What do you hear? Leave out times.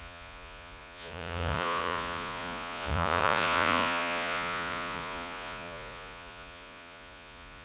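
2018 Audi RS4 Avant's 2.9 TFSI twin-turbo V6 revved several times while standing, the revs rising and falling in quick sweeps.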